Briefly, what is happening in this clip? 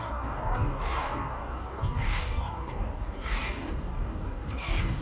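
Outdoor city ambience: a steady low rumble of traffic, with indistinct voices now and then and scattered light clicks.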